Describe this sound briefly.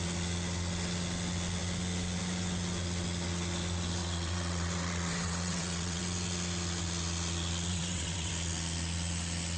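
Long-tail boat's engine running steadily under way, a low drone over the hiss of water and wind.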